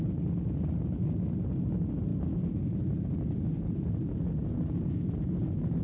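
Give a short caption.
Cabin noise inside a Boeing 737: the steady, low rumble of the jet engines and airframe as the airliner rolls along the runway.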